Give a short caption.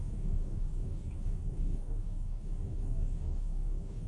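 Jet airliner takeoff heard inside the cabin: a steady, loud low rumble of the engines and the roll down the runway.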